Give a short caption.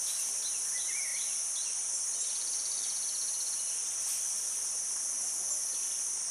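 Continuous high-pitched chorus of forest insects, with short runs of bird chirps breaking in several times and one brief rising bird call.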